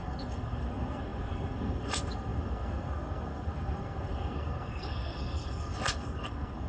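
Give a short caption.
An 8 iron striking a golf ball off fairway grass.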